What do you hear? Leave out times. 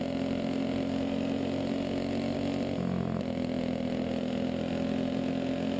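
Flathead four-stroke go-kart engine running hard, heard from on board.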